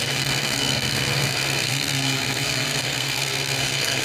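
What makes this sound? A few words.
quadcopter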